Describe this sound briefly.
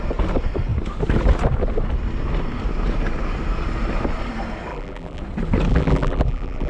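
Downhill mountain bike riding fast over a rough dirt trail.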